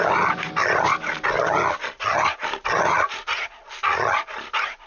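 A dog barking over and over in short, rough barks, about two a second, growing quieter toward the end.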